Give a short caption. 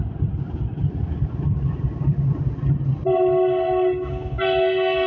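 WDG4G diesel locomotive sounding its horn as it passes close by with a goods train.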